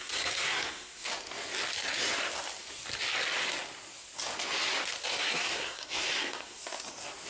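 Gritty bonsai substrate of pine bark, gravel and roof-tile shards being stirred and turned by hand with sphagnum moss mixed in: irregular rustling and crunching scrapes, with a few sharp clicks.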